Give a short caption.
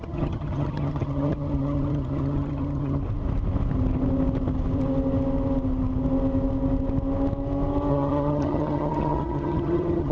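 Porsche sports car's engine heard from inside the cabin, pulling hard under throttle.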